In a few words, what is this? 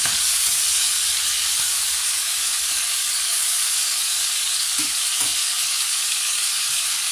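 frying meat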